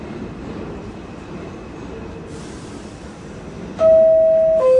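R46 subway car's door-closing chime: a loud two-note ding-dong, the higher note then the lower, each held just under a second, about three and a half seconds in. It signals that the doors are about to close. Before it there is the steady rumble of the car and a brief hiss.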